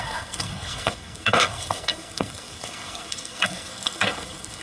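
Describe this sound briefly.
Hotteok frying in oil on a flat-top griddle, sizzling steadily, with many sharp clinks and knocks of a stainless steel hotteok press and bowl against the griddle.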